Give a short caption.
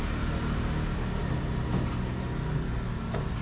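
Steady low drone of an engine running at idle.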